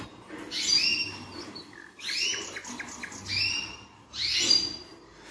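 Canaries chirping: a series of short calls, about one a second.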